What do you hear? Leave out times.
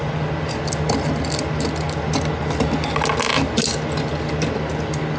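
Small plastic clicks and clatter of Lego vehicles being handled and set down on a hard countertop.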